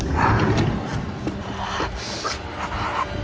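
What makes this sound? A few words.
human breathing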